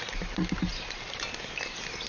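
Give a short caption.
Cooking oil poured from a plastic bottle into a non-stick pan on a small wood-burning stove, over steady crackling and popping.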